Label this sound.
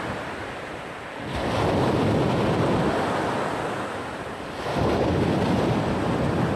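ocean waves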